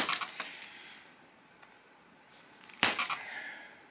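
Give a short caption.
Pressure flaking a stone biface with an antler tine.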